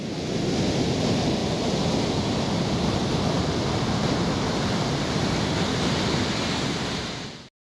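Steady rush of ocean surf, swelling up over the first second and cutting off suddenly near the end.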